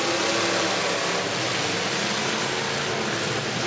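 Several demolition derby cars' engines running loudly together, revving as the cars shove into one another on a dirt track.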